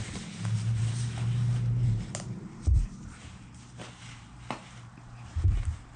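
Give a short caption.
Dull thumps and knocks, four or five spread unevenly.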